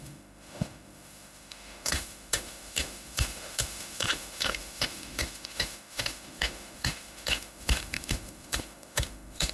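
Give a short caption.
Hands planting onion sets in stony garden soil.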